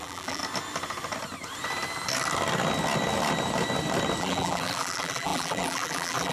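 Electric hand mixer running with its wire beaters in pancake batter: the motor whine rises as it spins up, gets louder about two seconds in, and winds down at the end.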